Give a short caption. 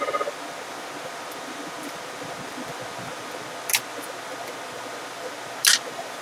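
Small screwdriver working at a laptop's display panel while the webcam cable connector is pressed into place.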